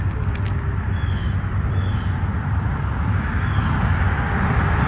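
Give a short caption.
Outdoor evening ambience. A steady low rumble runs throughout.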